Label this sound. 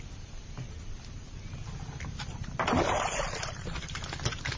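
fish splash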